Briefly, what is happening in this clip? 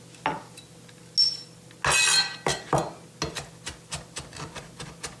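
Chinese cleaver mincing garlic on a plastic cutting board.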